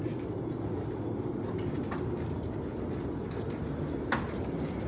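Hospital stretcher's wheels rolling along a corridor floor: a steady rumble with light rattling, and one sharp click about four seconds in.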